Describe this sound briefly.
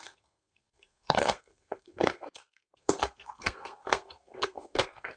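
A person chewing a mouthful of soft steamed bun, with irregular mouth clicks and smacks and a couple of short pauses.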